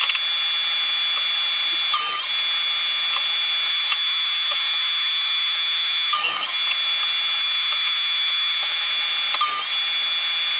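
Steady high-pitched machine whine from workshop power tools, with a brief dip every three to four seconds.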